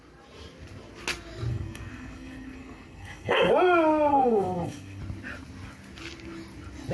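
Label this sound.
dog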